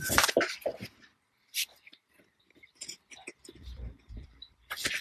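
Scissors snipping through faux leather vinyl, with the stiff material rustling as it is handled: scattered short snips and rustles, a pause in the middle, and denser handling near the end.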